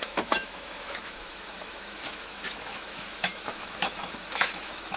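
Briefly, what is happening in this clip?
Kitchen handling sounds at a camper van's counter: scattered clicks, taps and rustles of a paper cup-noodle lid and utensils.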